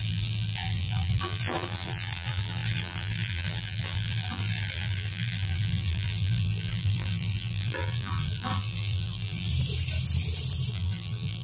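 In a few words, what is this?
frying garlic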